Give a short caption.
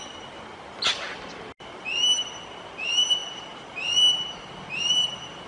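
A bird calling over a steady outdoor hiss: two short calls, a brief noisy burst.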